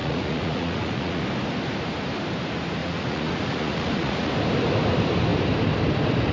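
Falcon 9 first stage's nine Merlin 1D engines at liftoff: a steady, dense rushing roar of rocket exhaust, growing somewhat louder about two-thirds of the way through as the rocket climbs.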